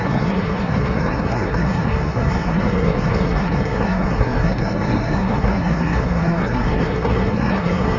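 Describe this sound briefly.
Steady low hum with a faint even hiss and no distinct events: background room noise.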